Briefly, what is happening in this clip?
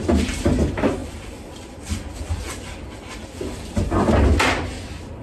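Pop-up collapsible backdrop being handled against a tiled wall: the fabric rustles and the flexible frame knocks and scrapes in several short bursts.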